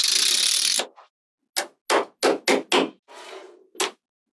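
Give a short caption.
Small magnetic balls clicking sharply as they snap together, in quick clusters of clicks as ball blocks are pressed onto a magnetic-ball wall.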